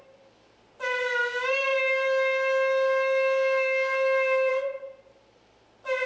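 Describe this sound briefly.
A shofar (ram's horn) is sounded in a series of long blasts, part of a set of seven.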